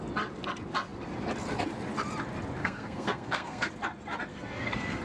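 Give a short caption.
Ducks quacking, many short calls in quick succession over a steady background din.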